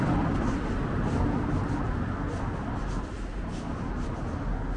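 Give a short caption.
A car passing along the street.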